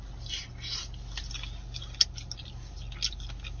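A person chewing food close to the microphone, with wet mouth smacking and small clicks, over a steady low hum.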